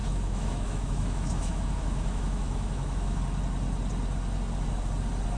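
Semi-truck's engine and road noise heard from inside the cab as the truck rolls slowly: a steady low rumble.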